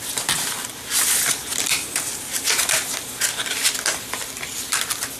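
Clear plastic die packaging crinkling and rustling in the hands as it is opened and a paper insert card is slid out, with many short light clicks and ticks.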